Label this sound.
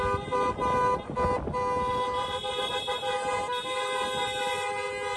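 car horn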